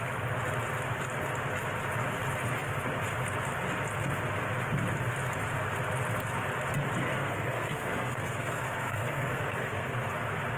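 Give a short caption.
Daikon radish sticks deep-frying in hot oil in a frying pan.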